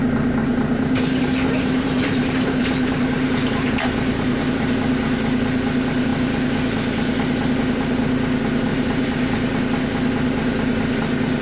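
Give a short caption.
Mercedes-Benz Citaro O530G articulated bus's diesel engine running under way.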